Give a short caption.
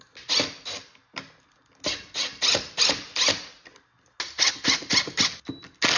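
Pine wood pieces knocked and shuffled into place on a plastic workbench top, with separate sharp knocks and a rough scrape.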